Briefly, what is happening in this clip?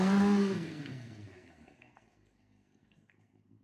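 Motorcycle engine revving as it approaches and passes.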